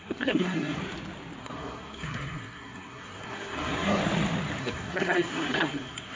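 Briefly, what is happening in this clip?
Close-up chewing of a mouthful of uncooked rice grains: crunching in several loud spells.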